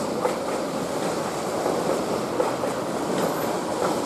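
Metro train running past the platform: a steady rumble of wheels on rails with occasional clacks as the wheels cross rail joints.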